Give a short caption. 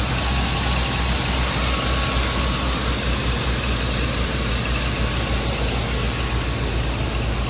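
Farm harvest machinery running steadily: a low engine drone.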